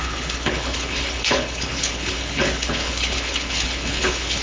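Sliced onion sizzling in hot olive oil in a frying pan, stirred with a spatula that knocks and scrapes against the pan a few times, the sharpest knock about one and a half seconds in.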